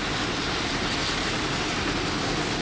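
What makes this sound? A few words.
steam locomotive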